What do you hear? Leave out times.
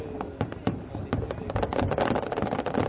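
Fireworks display going off: many sharp cracks and pops from bursting aerial shells in quick succession, over a steady background noise.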